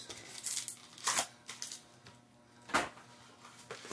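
Foil Magic: The Gathering collector booster packs and their cardboard box being handled: a few scattered crinkles and rustles, the loudest about four seconds in.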